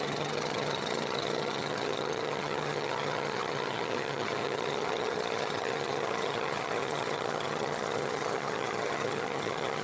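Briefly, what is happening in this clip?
John Deere two-stage snowblower's engine running steadily under load as its auger churns through heavy, wet slush.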